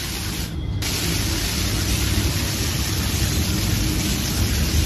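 Compressed-air texture spray gun spraying liquid-putty wall texture: a steady hiss of air and material, with a brief drop in the hiss about half a second in.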